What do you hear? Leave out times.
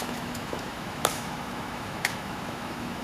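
Sharp clicks and slaps of a ceremonial M14 rifle being handled during a guard's rifle inspection.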